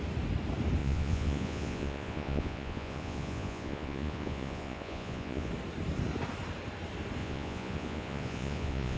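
Jet airliner's engines rumbling steadily as it passes, a deep noisy roar with most of its weight in the low end.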